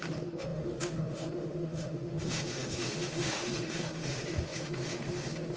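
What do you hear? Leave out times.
Wooden rolling pin rolling out bread dough on a cloth-covered board: quiet, irregular rubbing and light scratching strokes, with a faint steady hum underneath.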